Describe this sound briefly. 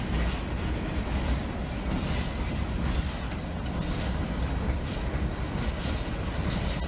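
Coal hopper cars of a Norfolk Southern freight train rolling past: a steady, loud rumble and clatter of steel wheels on the rails.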